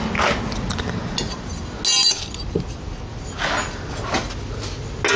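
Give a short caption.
Clinks and clatter of metal helmet parts being handled: a stainless steel salad-bowl dome and loose metal pieces knocking together.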